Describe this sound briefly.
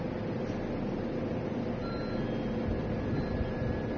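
Railway station platform ambience.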